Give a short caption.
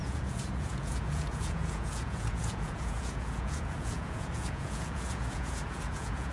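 A brush scrubbing graffiti-removal chemical into a spray-painted tag on a brick wall, in rapid, repeated scraping strokes.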